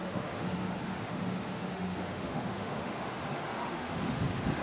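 Aerial firework shell bursting with one loud boom near the end, followed by a short echoing tail. Before it there is only a low, steady background rumble.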